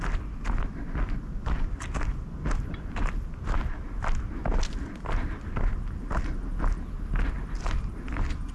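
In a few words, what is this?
footsteps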